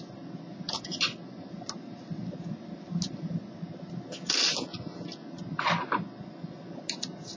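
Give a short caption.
Small screwdriver prying and tapping along the edge of an HP 6530b laptop's keyboard and casing: irregular plastic clicks and scrapes.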